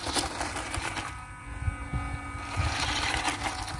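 A WPL D12 1/10-scale RC kei truck driving over gravel: its small electric motor whines steadily while its tyres crunch over the stones, over an uneven low rumble.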